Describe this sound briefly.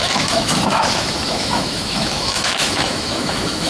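Light handling clicks and rustles.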